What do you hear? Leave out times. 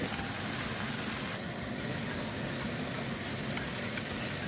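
Mackerel fillets frying in oil in a pan, a steady sizzle.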